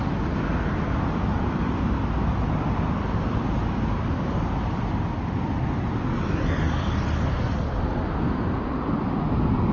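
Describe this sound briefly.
Steady road traffic on a busy avenue, cars passing continuously, with a low rumble of wind on the microphone.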